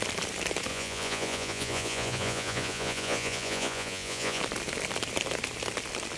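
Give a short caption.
Steady rain falling, a dense, even patter of countless drops on a surface.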